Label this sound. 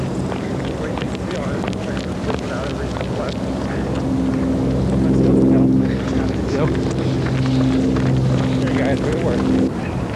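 vehicle engine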